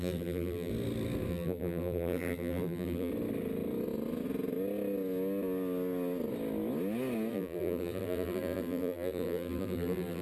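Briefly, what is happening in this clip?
Yamaha YZ125 two-stroke motocross engine ridden hard.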